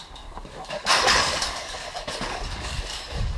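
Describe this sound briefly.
A welded-wire cage trap holding a feral hog being dragged over grass and dirt: irregular scraping and rattling of the metal panels in uneven bursts.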